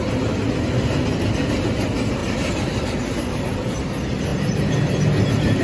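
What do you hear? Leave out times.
Long electric freight train passing close by.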